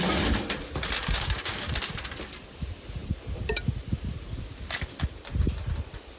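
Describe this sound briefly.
Kitchen handling noises during meal preparation.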